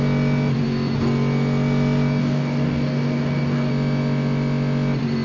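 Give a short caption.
Panoz Esperante GTR-1's 6-litre V8 race engine heard from inside the cockpit, running at steady revs.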